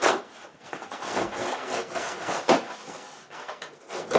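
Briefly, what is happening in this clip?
Corrugated cardboard box being cut open with a blade: a run of uneven scraping strokes through the cardboard.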